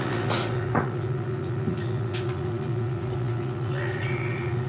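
Steady low electrical hum, with two brief sharp clicks about half a second and a second in.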